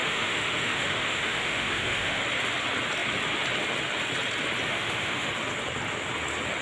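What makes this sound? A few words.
rain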